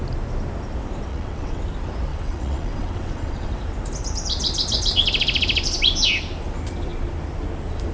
St. Gallen (CH), morning bird
recorded june 8, 2008. - project: "hasenbrot - a private sound diary"